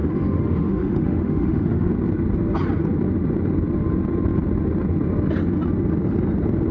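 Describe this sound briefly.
Cabin noise of a jet airliner taxiing: a steady low rumble of its engines running at taxi power.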